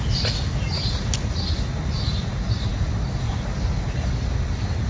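A bird calling outdoors: a series of short, high chirps about twice a second, thinning out after the first few seconds, over a steady low rumble.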